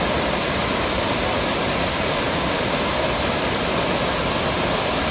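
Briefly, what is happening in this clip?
Steady rush of the fast-flowing Niagara River, an even, continuous wash of water noise.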